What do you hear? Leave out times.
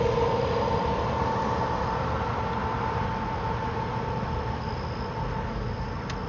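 A motor humming over a steady low rumble, its tone slowly dropping in pitch and fading.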